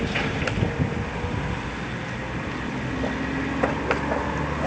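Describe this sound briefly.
Outdoor ambience with scattered sharp clicks.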